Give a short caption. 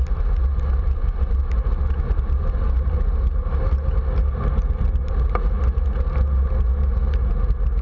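Steady wind rush buffeting a bike-mounted camera's microphone while riding, with tyre noise on wet pavement and scattered small ticks.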